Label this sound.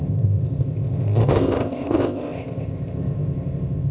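truck exhaust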